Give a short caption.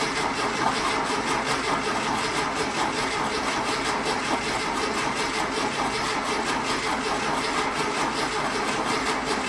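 Starter motor cranking a freshly built air-cooled Volkswagen flat-four engine at a steady, even rate without it firing: the ignition coil is disconnected and the throttle held wide open, so the engine is only turned over to pump oil through it before its first start.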